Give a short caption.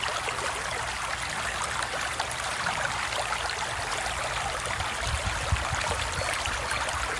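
Steady trickling and bubbling of water circulating in a home aquarium, with many small splashing ticks.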